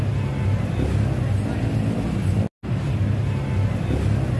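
Road traffic on a busy city street: a steady low rumble of engines. It cuts out to silence for a moment just past halfway.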